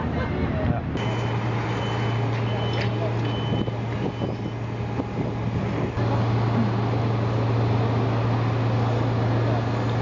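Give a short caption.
Steady low engine drone of outdoor street ambience.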